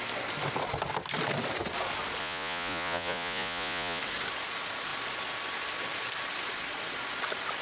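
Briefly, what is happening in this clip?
Water splashing and bubbling in aerated live-fish holding tanks, a steady rain-like hiss.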